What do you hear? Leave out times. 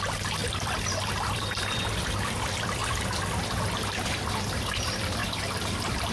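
Small pond fountain spraying water that falls back onto the pond surface: a steady splashing trickle.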